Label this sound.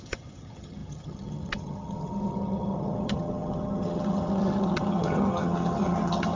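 music drone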